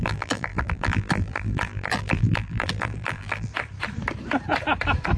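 A small group of people clapping their hands in a quick, uneven rhythm, about five or six sharp claps a second, not quite together.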